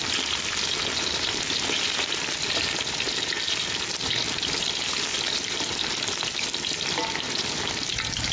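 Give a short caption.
Deep-frying in a metal wok, with steady sizzling and crackling of hot oil around a rice-coated rat.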